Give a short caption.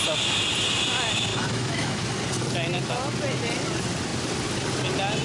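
Busy city street ambience.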